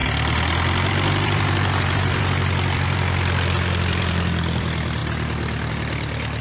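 Radial engine of a Polikarpov biplane fighter running steadily at idle on the ground, propeller turning, with a low, even engine note that grows slowly quieter.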